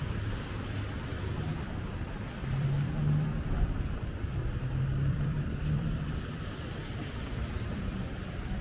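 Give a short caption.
Wet city street traffic: cars passing on rain-soaked pavement, their tyre hiss swelling and fading over a steady low rumble of engines.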